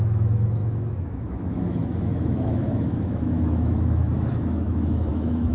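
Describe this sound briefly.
A motor vehicle's engine running at low speed: a steady low hum that rises and falls in strength and shifts a little in pitch.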